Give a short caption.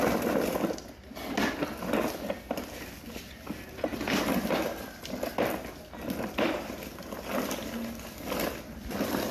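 Hard plastic wheels of children's ride-on toy cars rolling and rattling over hexagonal concrete paving stones, with irregular clacks.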